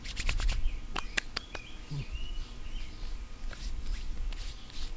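Hands slapping aftershave splash onto a freshly shaved face and neck: two quick runs of sharp pats, near the start and about a second in. Birds chirp near the middle, over a steady low rumble.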